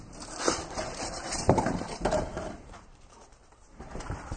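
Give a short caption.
Cardboard box flaps and styrofoam packing strips being handled and pulled out.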